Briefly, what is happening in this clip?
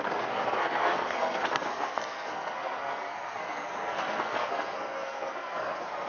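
CAT M315C wheeled excavator at work: its bucket scrapes and scoops through stony soil with a steady, dense rattle of gravel and many small clicks and clanks over the running machine.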